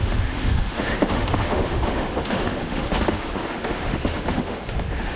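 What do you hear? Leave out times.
Mountain bike descending a rough enduro trail: tyres rumbling over dirt and stones, with the bike rattling and clattering in quick irregular knocks, and wind buffeting the microphone.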